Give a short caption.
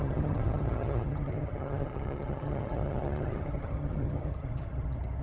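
Motorcycle riding at road speed: wind buffeting the helmet-mounted microphone over the bike's steady engine note.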